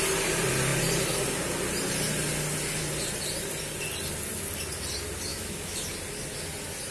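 A motor vehicle engine running with a steady low hum that shifts slightly in pitch and slowly fades.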